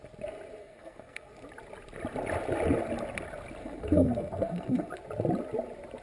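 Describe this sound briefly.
Underwater ambience picked up by an action camera in its waterproof housing while snorkeling.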